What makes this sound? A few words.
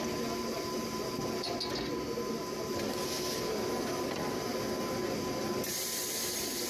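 paper machine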